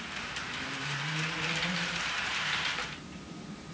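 HO scale model freight train rolling past on sectional track: a steady rolling noise from the wheels, with a few clicks, that swells and then drops off about three seconds in as the cars go by.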